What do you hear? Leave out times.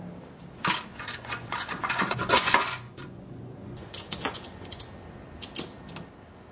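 Irregular metallic clinks and clatters of a spanner and small metal parts as a car battery terminal and the air-cleaner lid nut are undone.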